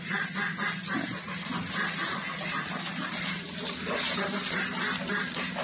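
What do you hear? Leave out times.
Goats feeding on maramais grass at a bamboo trough, with soft scattered rustling and tearing of the leaves and faint animal calls.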